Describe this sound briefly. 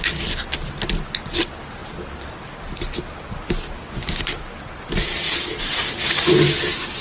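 Massage-roleplay sounds made by hand close to the microphone: crisp rustling and scratching in irregular strokes, with a few sharp clicks.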